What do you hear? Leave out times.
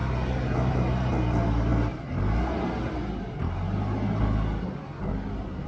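JCB backhoe loader's diesel engine running under load as its front loader bucket pushes loose earth.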